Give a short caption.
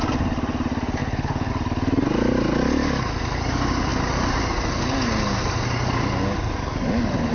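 KTM 350 XC-F's four-stroke single-cylinder dirt bike engine heard from the rider's seat, revs rising and falling again and again as the bike is ridden along a rough dirt trail.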